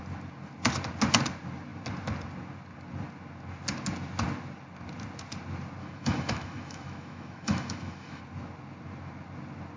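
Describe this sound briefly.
Computer keyboard being typed on: irregular runs of key clicks with short pauses between words.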